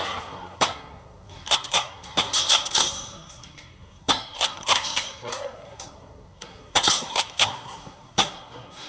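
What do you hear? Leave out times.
Airsoft guns firing in a large empty hall.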